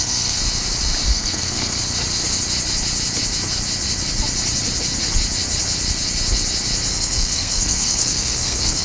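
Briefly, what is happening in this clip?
A steady, unbroken chorus of insects buzzing at a high pitch, with a few short low thumps scattered through it.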